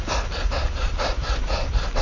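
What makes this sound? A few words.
breathing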